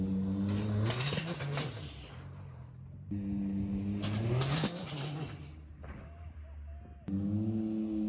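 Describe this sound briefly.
Can-Am Maverick X3 side-by-side's turbocharged three-cylinder engine revving in several bursts of throttle, its pitch rising and falling, as it drives up to a wheelie ramp.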